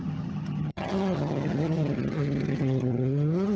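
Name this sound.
rally car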